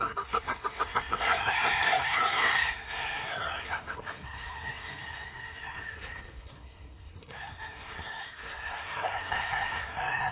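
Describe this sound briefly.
Chickens calling in several long bursts of fast, pulsing clucks and cackles, with quieter gaps between.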